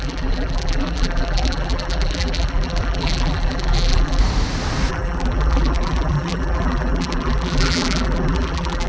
essen, rathaus, subway station
An der Untergrundbahn auf Gleis 4. Bahnen fahren herein, stoppen, Türen öffnen sich, Menschen verassen und besteigen den Zug, die Bahn fährt weiter.
At the subway station, track 4. Trains driving in, stop, doors opening, people exit and enter, train drives further drive further
Projekt - Stadtklang//: Hörorte - topographic field recordings and social ambiences
Essen, Germany, 31 May, 18:33